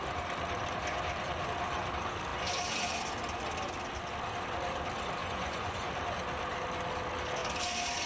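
Portable sawmill running, belt-driven by a Case steam traction engine: a steady mechanical running noise, with a short hiss about two and a half seconds in and a hiss joining about seven and a half seconds in.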